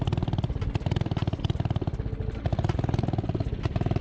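Mini bike's small single-cylinder engine running under way, heard close up as a loud, fast, even firing pulse.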